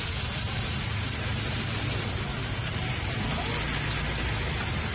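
Steady hiss of oil and chillies sizzling in a wok over a burner, over a low rumble.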